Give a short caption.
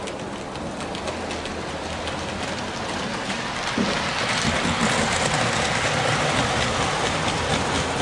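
00 gauge model trains running on the layout's track: a steady rolling whirr with fine clicking from wheels on the rails.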